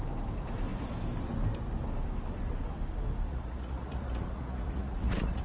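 Steady low road and wind rumble from an electric scooter riding through city traffic, with a single sharp clack about five seconds in.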